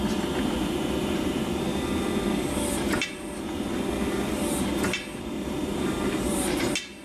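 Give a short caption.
Hot steel being forged.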